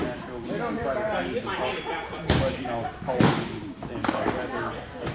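Foam-padded boffer weapons striking in sparring: several sharp thwacks, the loudest about two and three seconds in, over people talking in a large hall.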